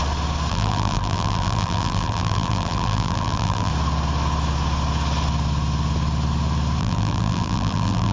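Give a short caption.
Exhaust note of a 2005 Subaru WRX's turbocharged flat-four through a Gimmick Motorsports V3 catback exhaust, heard from under the rear of the car.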